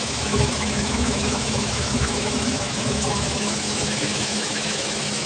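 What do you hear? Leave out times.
Water spraying steadily from a Cobbe matte black handheld filtered shower head, an even hiss.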